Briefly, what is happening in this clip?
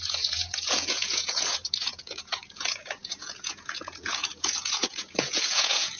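Clear plastic shrink wrap being pulled off an eyeshadow palette box by hand, crinkling and crackling steadily.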